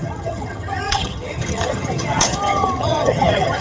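Two sharp smacks of a baseball striking leather or a bat, about a second in and again a little over a second later, the second louder, over spectators talking.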